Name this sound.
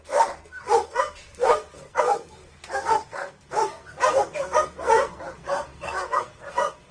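dog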